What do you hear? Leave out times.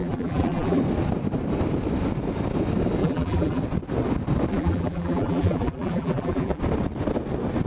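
Honda CBR500's parallel-twin engine accelerating through clutchless upshifts, with heavy wind rush on the camera's microphone at speed.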